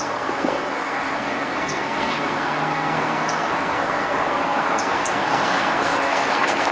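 Small birds giving brief high chirps, one about every second and a half, over faint steady outdoor background noise that slowly grows louder toward the end.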